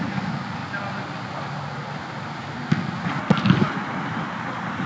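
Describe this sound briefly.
A goalkeeper kicks and volleys a football hard, one ball after another, each strike a sharp thump.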